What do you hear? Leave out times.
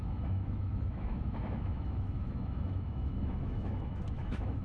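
Running noise inside the cabin of a JR West 683-series limited express electric train: a loud, steady low rumble of wheels on rail, with faint scattered clicks.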